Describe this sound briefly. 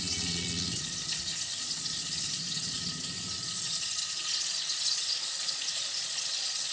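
Butter and refined oil sizzling steadily in a nonstick frying pan on a low flame as marinated boneless chicken pieces are laid in.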